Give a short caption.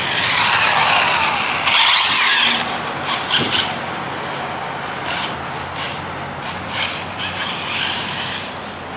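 An Arrma Senton RC truck's electric motor whining as it accelerates and runs at speed.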